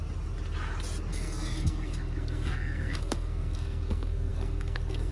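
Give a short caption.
A steady low machine hum, like an idling vehicle engine, runs throughout, with scattered light clicks and taps as boxes and packaged tools are handled.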